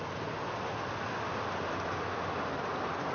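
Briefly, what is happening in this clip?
Miniature ride-on railway train running across a trestle.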